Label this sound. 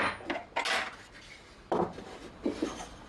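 hand tool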